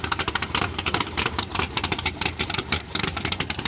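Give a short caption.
Big-block Camaro drag car's engine idling unevenly in rapid pulses.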